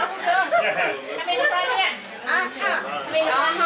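Several people chattering and talking over one another, with no single voice standing out.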